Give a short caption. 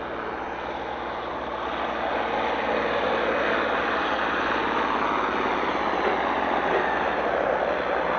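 A farm-stock pulling tractor's diesel engine working flat out under heavy load while it drags a weight-transfer sled.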